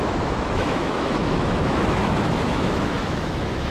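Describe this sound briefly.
Surf breaking and washing up a sandy beach, a steady roar of noise that swells and eases as the waves come in, with wind buffeting the microphone.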